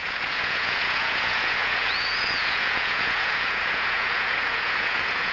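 Large convention crowd applauding and cheering steadily after a line of the speech, with one short whistle about one and a half seconds in.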